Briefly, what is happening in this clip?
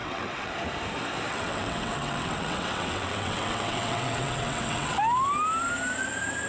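A Forest Service fire engine's siren sounding a slow wail.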